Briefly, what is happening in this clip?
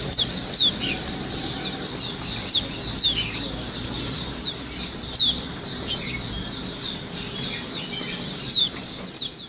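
A caged flock of white-eyes (pleci) chattering continuously. A dense stream of high, quick, falling chirps runs throughout.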